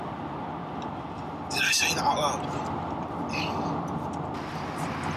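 Steady road and engine noise inside the cabin of a moving Volkswagen Golf R mk7.5, with a couple of brief breaths or mumbles from the driver about one and a half and three and a half seconds in.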